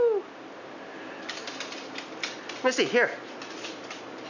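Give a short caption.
Shih Tzu whining to be given a biscuit.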